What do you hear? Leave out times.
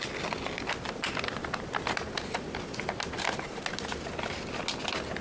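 A sheet of origami paper being folded and creased by hand into a mountain fold, with irregular crisp crackles and rustles as the paper layers are bent and pressed flat.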